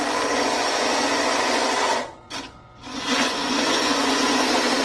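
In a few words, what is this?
wood lathe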